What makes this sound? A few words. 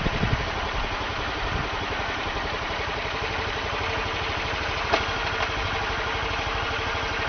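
scooter engine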